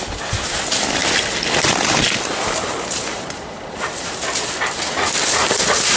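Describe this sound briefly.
Dog panting, mixed with brushing and rustling noise from spruce branches and snow.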